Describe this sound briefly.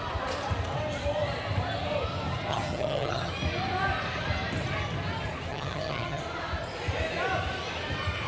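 Basketball bouncing on a hardwood court during play, with many indistinct voices of players, coaches and spectators calling and chatting, echoing in a large sports hall.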